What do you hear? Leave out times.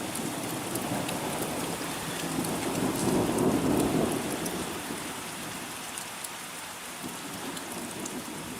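Steady rain falling on wet tarmac during a thunderstorm, with distant thunder rumbling in slow swells several times.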